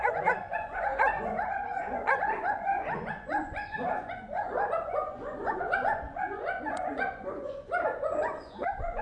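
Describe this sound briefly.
Several dogs barking over one another in a dense, unbroken chorus of short calls.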